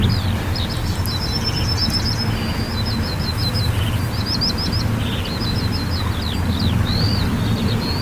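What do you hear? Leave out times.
Birds singing and chirping throughout, over a low rumble that slowly fades as an electric locomotive with its double-deck coaches moves away.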